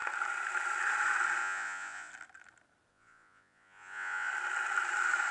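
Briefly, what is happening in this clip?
Indonesian rain stick turned over again and again.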